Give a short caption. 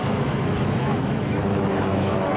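A propeller aircraft's engine drone passing by.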